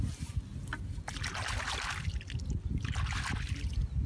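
Bare hands digging and scooping in waterlogged mud and shallow water, splashing and trickling in two spells.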